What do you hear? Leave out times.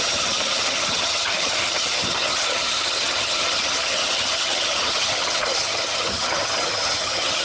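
Battery-powered plastic toy train set running: its motor, gears and wheels make a steady hissing rattle with scattered small clicks.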